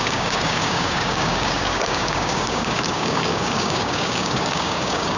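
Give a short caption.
Baby stroller rolling along pavement.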